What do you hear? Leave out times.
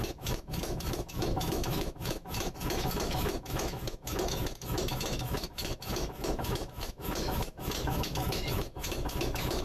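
Power hammer striking a steel cleaver blade forged from a truck leaf spring, in a rapid, continuous run of blows, with the machine's low running hum underneath.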